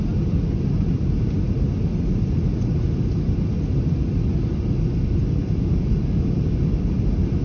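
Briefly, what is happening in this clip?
Steady low rumble inside the cabin of a Boeing 737-900ER on approach with its flaps extended: the sound of its CFM56-7B engines and the airflow past the fuselage and wing, even in loudness throughout.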